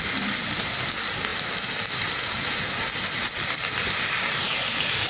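Onions sizzling steadily in hot oil in a kadai, just dropped in to fry.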